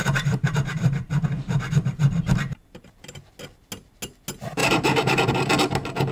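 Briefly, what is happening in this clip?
Hand scraper and needle file scraping and filing the bare die-cast metal body of a model 1956 Ford Thunderbird. Long stretches of steady scraping with short pauses.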